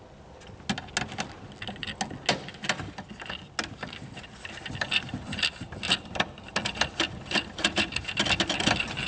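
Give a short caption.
Screwdriver backing out small screws from a laser printer's main board and sheet-metal frame. Fast clicking and scraping comes in four spells with short pauses between them, with a few handling knocks.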